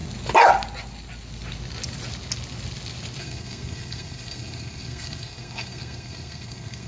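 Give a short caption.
A dog barking.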